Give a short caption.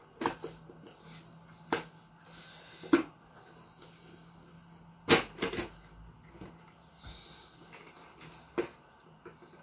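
Irregular knocks and clicks of an arcade stick case being handled, turned over and its cover pressed back into place, about a dozen in all.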